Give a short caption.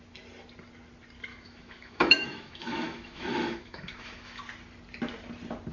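Close-up mukbang eating sounds: wet slurping and chewing of black bean noodles.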